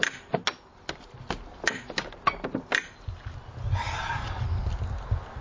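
Iron latch handle of a heavy old wooden door being turned and rattled, a quick run of metal clicks and wooden knocks for about three seconds as the door is tried. The door is locked and does not open. A rushing noise with a low rumble follows near the end.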